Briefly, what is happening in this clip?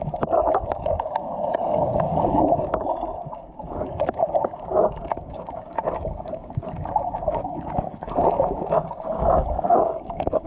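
Muffled underwater water noise from a camera held below the surface.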